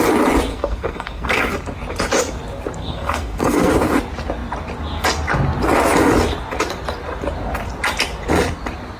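Wide rice noodles being slurped from a cup of broth: a series of noisy slurps with short pauses and chewing between them.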